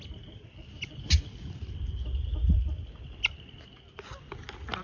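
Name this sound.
poultry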